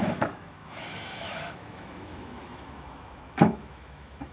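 Sharp knocks: a quick clatter of several near the start and a single loud knock about three and a half seconds in, with a brief hiss between them.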